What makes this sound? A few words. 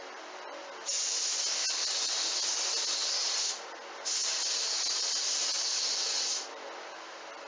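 spray gun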